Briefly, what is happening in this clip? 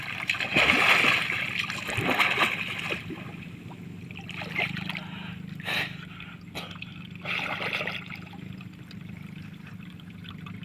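Water splashing as a man chases fish by hand in chest-deep water beside a wooden boat.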